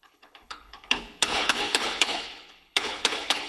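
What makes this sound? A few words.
hammer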